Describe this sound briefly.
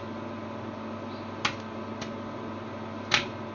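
The last popcorn kernels popping one at a time in a hot pan of finished popcorn.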